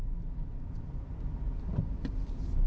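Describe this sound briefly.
Steady low rumble of engine and road noise heard from inside a Mazda ND Roadster on the move, with a few short knocks and rattles scattered through it.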